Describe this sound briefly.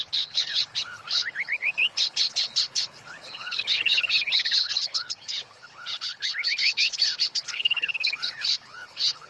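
Female white-rumped shama calling: bursts of fast, high rattling ticks mixed with whistled notes that slide downward, repeated phrase after phrase with short pauses. It is the female's call used to bring male shamas into breeding condition (birahi).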